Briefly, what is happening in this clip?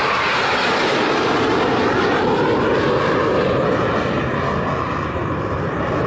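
Jet airliner engines passing.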